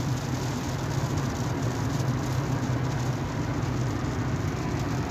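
Steady low drone of engine and tyre noise inside a Hyundai car's cabin, cruising at about 80 km/h with the engine near 2,000 rpm.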